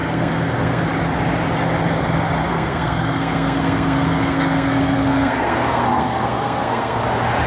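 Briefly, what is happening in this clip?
John Deere 2058 combine harvester running close by while cutting wheat, a steady engine drone with threshing noise.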